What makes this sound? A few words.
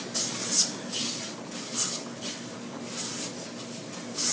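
hand plane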